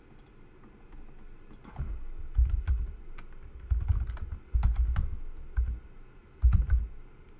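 Typing on a computer keyboard: irregular key clicks with low thuds, starting about one and a half seconds in.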